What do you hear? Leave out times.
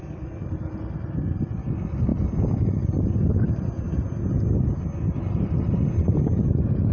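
Wind buffeting the microphone and tyre rumble on asphalt while riding an electric unicycle at speed.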